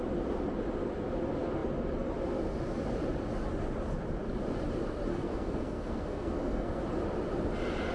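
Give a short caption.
Metro train running at speed, heard from aboard the carriage.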